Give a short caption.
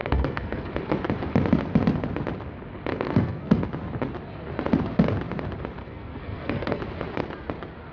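Fireworks display: aerial shells bursting one after another in a dense, uneven string of bangs that never lets up.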